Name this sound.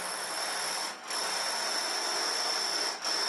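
drill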